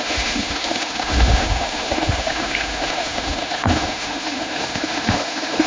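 Water trickling steadily into a small dug pond, with a few small ticks and one sharp knock about three and a half seconds in.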